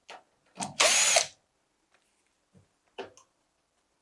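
Cordless power screwdriver with a Phillips bit backing out the washer-dryer's top-cover screws in short whirring bursts. The longest burst comes about a second in and lasts about half a second, with smaller clicks and a short burst near three seconds in.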